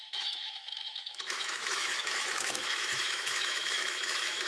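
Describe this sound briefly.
The hand crank of a DX Build Driver toy being turned.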